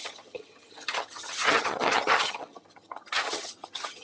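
Fanfold continuous dot-matrix printer paper being handled and rustled, in two main bursts.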